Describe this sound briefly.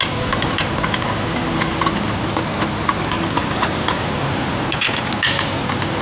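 Scattered light clicks and clinks of hand tools and small metal parts being handled during an oil pan install.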